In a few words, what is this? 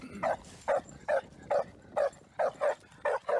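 dog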